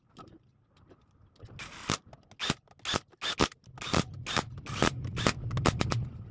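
Cordless impact wrench hammering in a string of short bursts, driving home the bolts of the motorcycle engine's side cover. It starts about two seconds in and stops shortly before the end.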